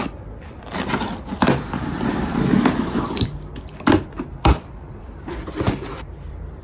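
Cardboard box being handled and opened: cardboard scraping and rustling, with a few sharp knocks as the box and its flaps are moved.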